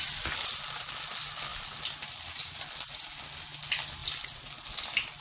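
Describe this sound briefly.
Shrimp fritter batter frying in hot oil in a wok.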